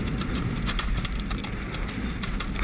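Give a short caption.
A horse cantering across turf, its hoofbeats and rattling tack coming through steady wind noise on a rider-mounted camera.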